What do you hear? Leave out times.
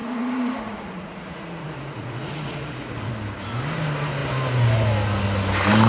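Peugeot 106 rally car's engine at full race pace, its revs rising and falling in waves as the driver shifts and works the throttle into a hairpin.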